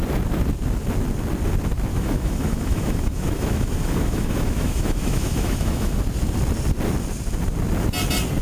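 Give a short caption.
Bus driving along a road, heard from inside: a steady rumble of engine and tyres with wind buffeting the microphone.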